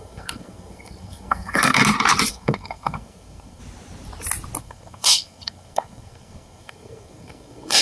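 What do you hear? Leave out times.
Small plastic clicks and scuffs as the battery is pressed into a ZTE pocket Wi-Fi router and its plastic back cover is snapped shut.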